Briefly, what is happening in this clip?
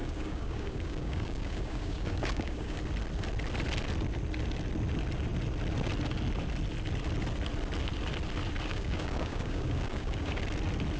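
Wind buffeting an action camera's microphone while a mountain bike rolls over a rough dirt trail, making a loud, steady rumble with the rattle of the bike and occasional sharp knocks as it hits bumps.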